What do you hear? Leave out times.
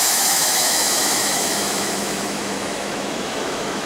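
Keisei 3700-series electric train at a station, with a steady hum.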